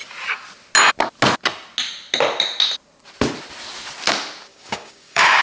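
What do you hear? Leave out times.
Close-miked kitchen prep: a chef's knife slicing through an onion onto a wooden cutting board, among many short knocks, clicks and scrapes of food and utensils.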